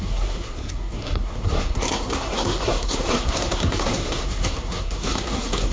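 Close-up chewing of food, with a stream of small crackly crunches that grows denser about one and a half seconds in.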